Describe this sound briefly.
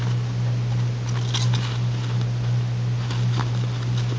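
Dwarf hamster moving about on a plastic floor sheet, making short crinkling rustles now and then, over a steady low hum.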